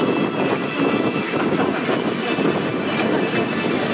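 Steady outdoor stadium ambience: a low murmur of spectators with a constant high-pitched hiss over it, and no single sound standing out.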